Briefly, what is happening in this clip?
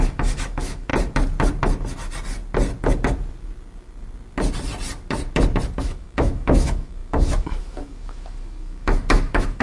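Chalk writing on a blackboard: rapid runs of short taps and scratches as characters are written stroke by stroke.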